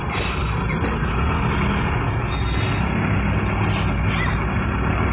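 Engine and traffic noise heard from inside a vehicle's cabin in slow city traffic: a steady low rumble, with a few short hissy bursts.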